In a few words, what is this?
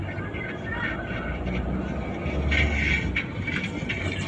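car horn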